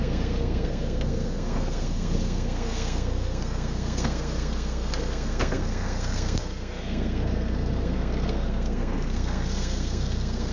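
Charter fishing boat's engine running at a steady low drone, with wind on the microphone. A single sharp knock about six and a half seconds in.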